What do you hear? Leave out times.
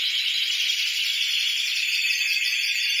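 Spanish timbrado canaries singing together in their cages: a steady chorus of fast, very metallic trills and rolls.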